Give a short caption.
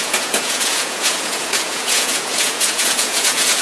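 Wet, soapy hands patting and pressing a damp wool felt heart on bubble wrap.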